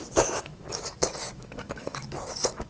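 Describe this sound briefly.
Close-up eating sounds: wet chewing, smacking and little mouth clicks as a grilled oyster with garlic sauce is eaten.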